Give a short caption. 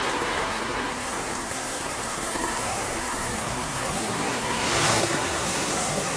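Steady, fairly loud rushing noise.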